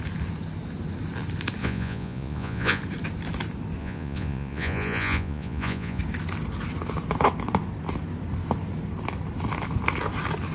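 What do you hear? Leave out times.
Plastic packaging and paper leaflets crinkling and rustling as items are handled and unwrapped.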